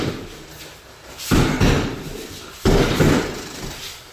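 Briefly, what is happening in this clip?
Gloved punches landing on a Title wall-mounted heavy bag: sharp thuds thrown in quick combinations of a few blows, with short pauses between.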